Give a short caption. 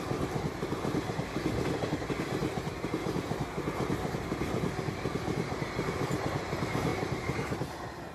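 Express train's coaches rushing past close by at speed, the wheels clattering over the rail joints.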